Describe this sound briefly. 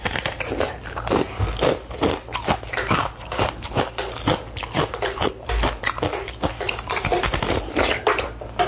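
Close-miked bites and crunches into a frozen block of basil seed ice, with chewing of the ice: many sharp crunches in quick succession.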